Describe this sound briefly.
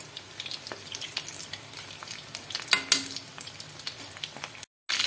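Potato-and-paneer koftas deep-frying in hot oil in a metal kadhai: a steady sizzle with small crackles.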